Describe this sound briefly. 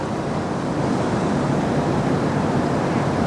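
Steady city street noise: an even, constant roar of distant traffic with no distinct events.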